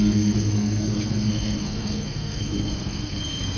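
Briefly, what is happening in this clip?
Steady high-pitched drone of tropical forest insects, several even tones layered together.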